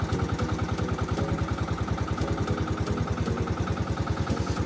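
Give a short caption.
Engine of a motorized outrigger boat (bangka) running steadily under way, a loud, even, fast-pulsing drone.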